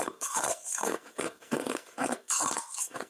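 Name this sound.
ice chewing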